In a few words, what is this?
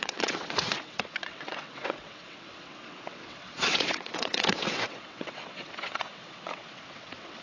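plastic bag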